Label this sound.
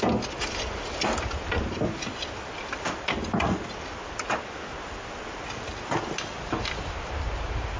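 metal barrel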